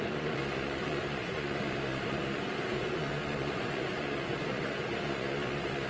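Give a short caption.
Steady mechanical whirring hum of a small machine running without change.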